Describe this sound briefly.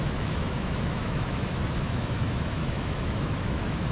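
Kawada Todoroki Falls: a waterfall rushing loudly and steadily, heard close up from the rocks beside it.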